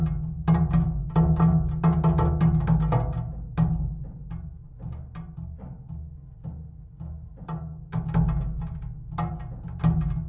Utena 28140, Lithuania, rain pipe
drizzle. rain pipe on the closed school. magnetic contact microphones
Utenos rajono savivaldybė, Utenos apskritis, Lietuva, 11 September 2022, ~17:00